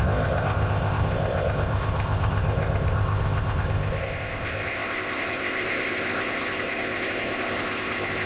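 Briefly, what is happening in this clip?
Compact tractor engine running steadily.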